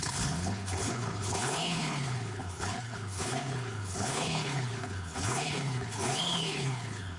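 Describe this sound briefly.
Turbocharged Honda K24 inline-four in a Civic EG hatchback on its first start-up.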